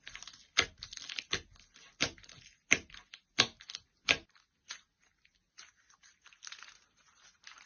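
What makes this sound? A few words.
slime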